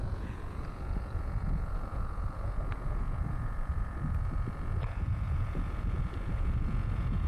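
Wind buffeting the camera microphone: a steady, loud low rumble that rises and falls unevenly, with a couple of faint clicks about three and five seconds in.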